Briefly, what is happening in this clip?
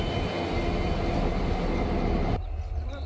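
Diesel locomotive passing close by over a steel rail bridge: a heavy low rumble with a steady high-pitched whine on top.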